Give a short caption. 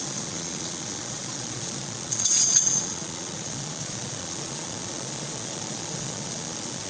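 Induction rotor-brazing machine running with a steady hum, while its coil heats a copper submersible-motor rotor's end ring.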